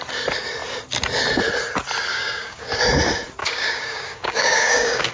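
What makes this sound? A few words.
breathing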